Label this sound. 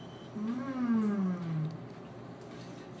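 voice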